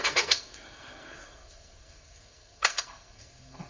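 Small plastic clicks as the legs of a plastic toy droid are snapped back into their joints: a quick few clicks at the start, then a single sharp click about three seconds in.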